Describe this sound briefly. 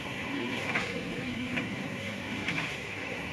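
Plastic injection moulding machinery running with a steady hum.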